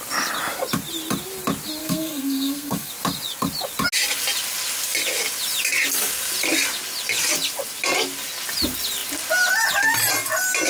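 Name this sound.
frying pan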